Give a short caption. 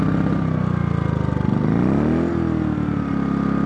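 Pulsar G2319N inverter generator's engine catching on the first pull, a cold start on choke with economy mode off.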